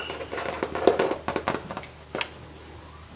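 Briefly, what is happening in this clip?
A person whistling to get a puppy's attention.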